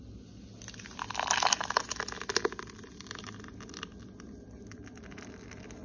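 Thick, frothy green chutney poured from a blender jar into a glass bowl: a run of wet splashing and spattering that starts about half a second in and lasts about three seconds.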